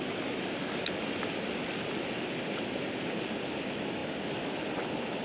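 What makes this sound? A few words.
spillway water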